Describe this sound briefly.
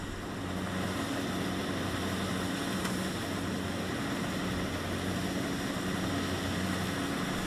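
Kubota DC-70 rice combine harvester running steadily with its diesel engine's low hum.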